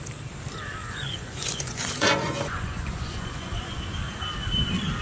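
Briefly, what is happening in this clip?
Rural outdoor ambience with faint bird chirps.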